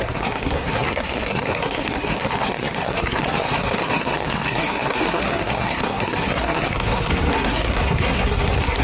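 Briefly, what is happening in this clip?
Heavy rain falling steadily on the water of a flooded wetland.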